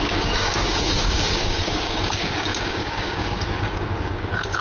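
Light metallic clicks from a Honda NS250F twin carburetor bank being handled, a couple of single taps and then a short cluster of clinks near the end as the float bowl is brought against the carburetor body, over a faint steady low rumble.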